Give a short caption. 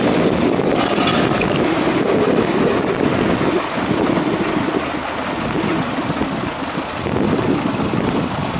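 Radial engines of a four- or twin-engine World War II bomber running with a propeller drone, slowly fading away as the aircraft moves off.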